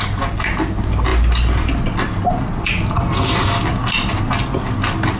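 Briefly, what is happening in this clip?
Close-up eating sounds: crunchy bites and wet chewing of raw green chili and rice, with a spoon clinking against a glass bowl.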